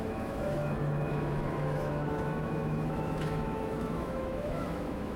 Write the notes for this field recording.
Train station "Toulouse Matabiau".